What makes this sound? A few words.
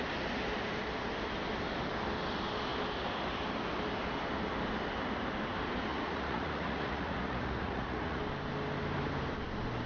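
jet engine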